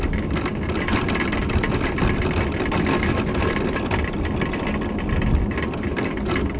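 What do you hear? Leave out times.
Electric mobility scooter driving along an asphalt road: a steady whir of the drive motor over the rumble of its tyres on the pavement.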